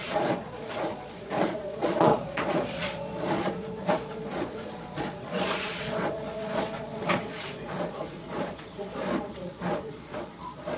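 Scattered small knocks and rustles from handling a dog and fluffing its coat on a grooming table, with one sharp knock about two seconds in.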